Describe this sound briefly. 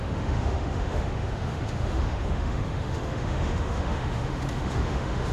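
Steady low rumble and hiss of city street noise from passing vehicles.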